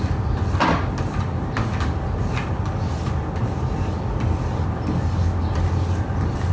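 A single sharp knock about half a second in, then a few faint taps, over a steady low hum: hands pressing and smoothing a vinyl decal onto a car's door panel.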